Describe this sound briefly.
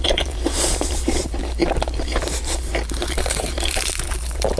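A person chewing pizza close to the microphone, with many irregular crunches from the crust.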